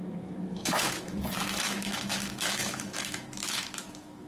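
Crinkly rustling of a fabric cat tunnel as kittens scramble over and into it: a run of rustles starting about a second in and dying away near the end.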